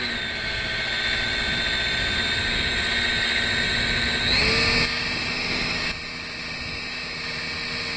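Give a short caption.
Electric motor and propeller of a GWS Slow Stick RC plane, heard up close from a camera carried on the plane. After a brief noise.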